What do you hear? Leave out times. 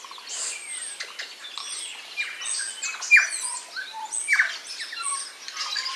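A mixed chorus of many songbirds calling and singing at once, with dense overlapping chirps, whistles and short falling notes; tui, bellbirds, kākā, thrushes and starlings are among the birds feeding in the tree.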